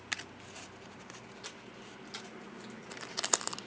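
Trading cards and foil card-pack wrappers being handled: a few light clicks and taps, then crinkling of the foil packs in the last second or so.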